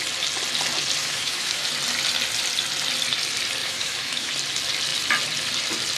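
A masala-coated egg sizzling steadily in hot refined oil in a flat non-stick pan, with one small click a little past four and a half seconds in.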